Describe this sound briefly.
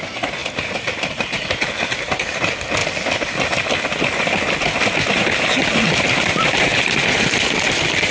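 Many runners' footsteps slapping on an asphalt lane as a race pack streams past.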